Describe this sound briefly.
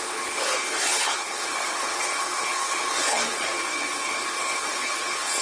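CNC machining center's spindle driving a milling cutter across the flange face of a pump housing casting: a steady machine whine with the hiss of cutting. The cutting sound swells and eases off a few times as the cut goes on and pauses, with a few sharp clicks in the quieter stretch.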